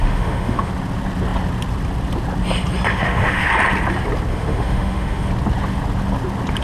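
Bass boat sitting on calm water: a steady low hum with water sounds against the hull. A brief hiss comes about two and a half seconds in.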